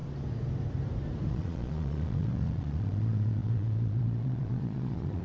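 A car engine running steadily at low speed, a low hum that steps up slightly a couple of seconds in. A single sharp click near the end.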